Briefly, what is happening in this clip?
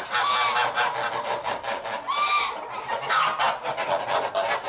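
Domestic poultry calling.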